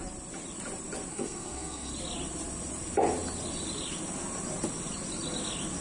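Steady high-pitched insect chirring in the background, with one short knock about halfway through.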